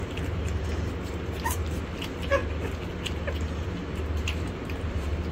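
Almost four-week-old Kerry Blue Terrier puppies eating raw hamburger from a dish, with small wet smacking and licking clicks. Two short puppy squeaks come a little under a second apart, the second and louder about two and a half seconds in. A steady low hum runs underneath.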